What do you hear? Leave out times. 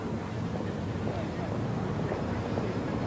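Street background noise: a steady traffic hum with faint murmuring voices.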